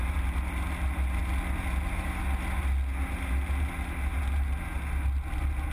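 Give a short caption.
Citroën Saxo VTS's 1.6-litre 16-valve four-cylinder engine heard from inside the cabin over a heavy low rumble.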